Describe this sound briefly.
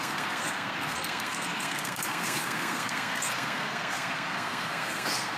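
Steady outdoor background noise.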